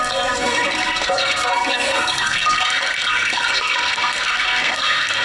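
Oil sizzling and crackling as it heats in a large iron kadai over a wood fire, steady throughout, with a set of held ringing tones over the sizzle.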